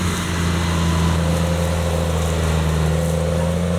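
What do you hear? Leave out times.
A Claas Lexion 600 TT combine harvester runs under load cutting oilseed rape, a dense, steady machine noise.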